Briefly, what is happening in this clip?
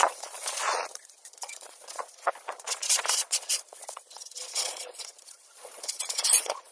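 Steel scaffold tubes being handled across a tiled roof: irregular scraping with scattered short knocks.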